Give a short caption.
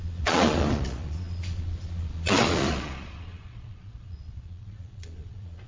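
Three shots from a Taurus Tracker .357 Magnum double-action revolver, each with a ringing echo.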